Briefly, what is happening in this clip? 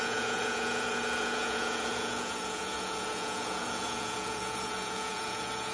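Automatic CNC wood-turning lathe running, its motors giving several steady whining tones over a rough hiss as a spinning wheel works a wooden spindle turning between centres.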